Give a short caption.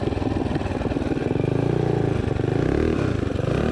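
Minibike's small single-cylinder engine revving up and easing off again and again under riding load, its pitch rising and falling.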